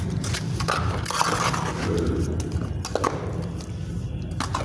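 Handling sounds of masonry work: gritty scraping and crunching with a few light knocks and clinks, as a metal straightedge is set across the manhole's concrete rim among broken brick rubble.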